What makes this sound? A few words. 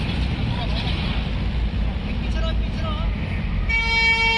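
horn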